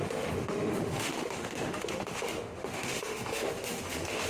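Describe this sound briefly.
Industrial twin-shaft shredder tearing up bicycles: a continuous dense crunching and cracking of metal frames, spokes and plastic parts being ripped apart between the rotating cutter discs.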